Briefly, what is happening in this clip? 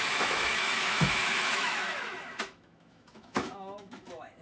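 A food processor motor spins its S blade through frozen cherries to make sorbet.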